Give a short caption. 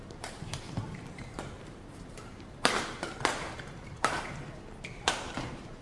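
Badminton rackets striking a shuttlecock in a fast doubles rally.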